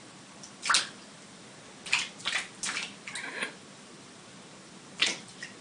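A dog pawing at water in a sink, making short splashes and drips: one about a second in, a quick cluster of them from about two to three and a half seconds, and another near the end.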